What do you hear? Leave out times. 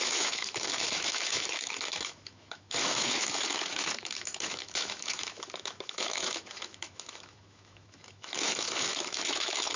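Paper crinkling and crackling close to the microphone as it is pulled and peeled off a sticky homemade gummy sweet. It runs almost without a break.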